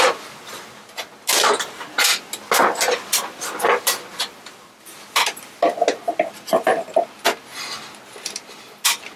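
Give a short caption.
Irregular sharp clicks and knocks of hand work at an overhead wooden beam, a few of them loud.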